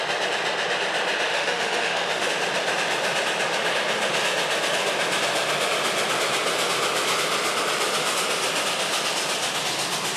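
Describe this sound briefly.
Freight train rolling past behind a steam locomotive: a steady clatter of steel wheels on the rails.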